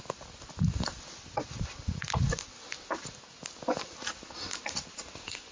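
Footsteps picking over loose basalt boulders: faint, scattered clicks and knocks of shoe on stone and rock on rock, with two duller thuds about a second in and near the middle.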